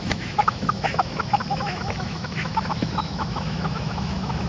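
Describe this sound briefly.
Chickens clucking softly.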